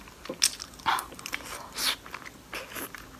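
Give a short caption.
Close-miked mouth sounds of a person chewing a whole egg: a scatter of short clicks and smacks, a few of them louder.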